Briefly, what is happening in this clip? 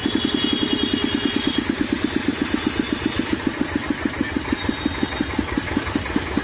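Field Marshal 10 HP single-cylinder diesel engine of a 7.5 kVA generator set, started on its electric self-starter.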